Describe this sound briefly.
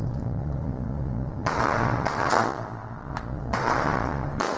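About six pistol shots from a .40 caliber Glock 27, fired in loose pairs, each ending in a short echo off the walls of an indoor range, over a steady low hum.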